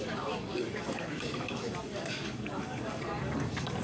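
Knife and fork clinking and scraping on a ceramic plate as a pancake is cut, a few short clicks over the murmur of restaurant chatter.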